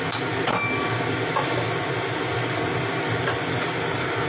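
Kitchen cookware and utensils being handled at the stove: a handful of sharp knocks and clinks, one ringing briefly, over a steady hiss.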